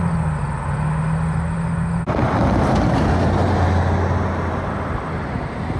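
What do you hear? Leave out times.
Road traffic at a railway level crossing: several vehicles, among them a pickup truck crossing the rails, pass one after another, each a swell of tyre and engine noise.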